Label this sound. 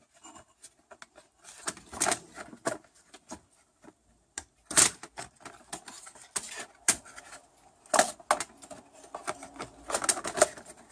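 plastic housing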